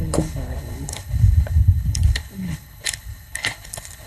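Long-handled loppers snipping through dry branches: a sharp cut near the start and two more close together near the end, the last the loudest, with a low rumble about halfway through.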